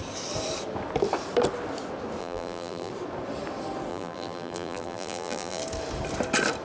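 Wooden jig frames and boards being handled and set down on a wooden workbench: a few light wooden knocks, the loudest about one and a half seconds in and another pair near the end, with faint rustling between.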